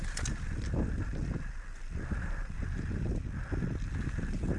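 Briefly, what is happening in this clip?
Enduro mountain bike descending a loose, stony dirt trail: heavy wind buffeting on the microphone over the steady rumble of the tyres, with scattered rattles and knocks from the bike.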